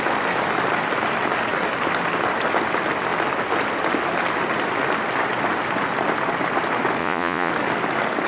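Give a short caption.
A large crowd applauding.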